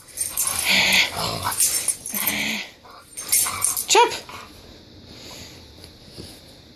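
Dog play-growling and huffing while tugging on a toy, with a short rising high-pitched cry about four seconds in; quieter in the last few seconds.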